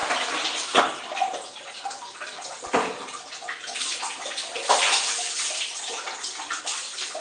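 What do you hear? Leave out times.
Water pouring and splashing during a bucket bath, scooped from a plastic bucket with a dipper, with sharp splashes now and then.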